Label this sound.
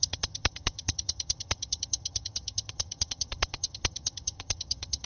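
clackers toy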